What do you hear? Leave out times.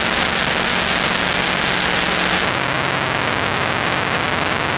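Fast, heavily distorted bass guitar and drums playing powerviolence-style grindcore.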